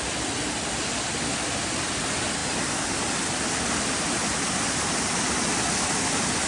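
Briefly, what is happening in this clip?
Waterfall: water pouring over a rock ledge and splashing into the pool below, a steady rushing noise.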